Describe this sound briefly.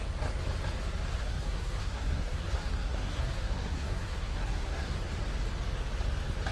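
Small truck's engine running with a steady low rumble as the truck reverses slowly.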